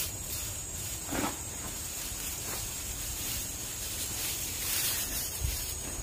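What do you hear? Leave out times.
Insects trilling steadily in a high, thin tone, with a few brief handling clicks.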